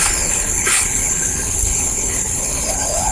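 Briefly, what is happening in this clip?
A steady, high-pitched chorus of insects droning without a break.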